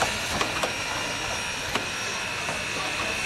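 Narrow-gauge steam locomotive 83-180 standing with a steady hiss of steam, broken by a few short, sharp knocks.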